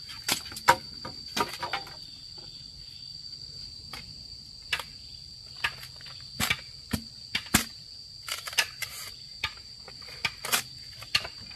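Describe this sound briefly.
Insects shrilling steadily in one high tone.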